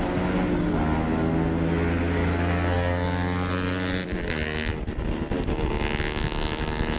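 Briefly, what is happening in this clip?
KTM RC 200's single-cylinder engine accelerating hard through the gears.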